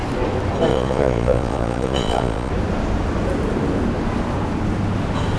Tokyo, Taito district - sounds of the streets on the way to hotel
sounds of the streets in the evening. restaurants, water drops, phone conversations, push carts...